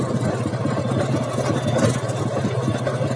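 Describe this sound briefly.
Motorcycle engine running steadily on the move.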